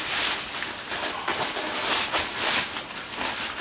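Fabric gear bag rustling and scraping as hands open it and rummage at its top, with a few small sharp clicks of handling.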